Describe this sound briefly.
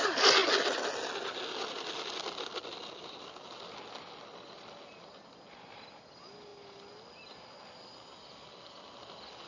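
Small electric RC foam airplane on asphalt, its motor humming faintly, rising and falling in pitch a few times as the throttle changes.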